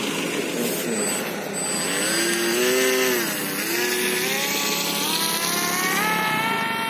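Radio-controlled pusher plane's motor and propeller throttling up for a takeoff run: a whine that comes in about two seconds in, dips briefly, then climbs in steps to a high, steady pitch, over a steady rushing noise.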